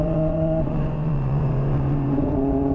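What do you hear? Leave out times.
Honda CBR600RR inline-four running through a Hotbodies Stinger slip-on exhaust while the bike is ridden.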